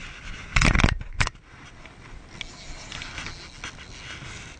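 Handling noise on a body-worn camera: a quick cluster of loud scraping knocks about a second in as the camera is bumped and shifted, then faint rubbing and crackling of jacket fabric against the camera.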